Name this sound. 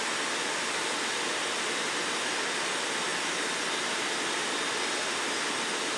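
background noise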